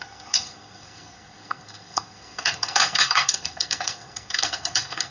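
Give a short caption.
Irregular small clicks and taps of metal parts and screws being handled and fitted on the boom of a full-metal RC excavator.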